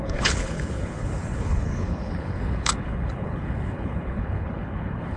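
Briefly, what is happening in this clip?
Steady low outdoor rumble with a few sharp clicks.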